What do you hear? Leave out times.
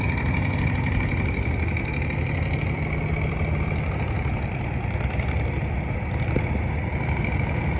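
Diesel truck engines running as heavy trucks drive slowly past.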